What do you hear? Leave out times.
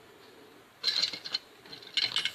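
Small scissors handled and snipping crochet yarn to cut it off for a colour change.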